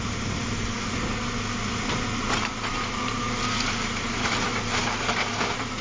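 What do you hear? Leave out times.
Caterpillar tracked excavator's diesel engine running steadily with a high wavering whine over it, while its demolition grab crunches and splinters a bungalow's roof tiles and timbers.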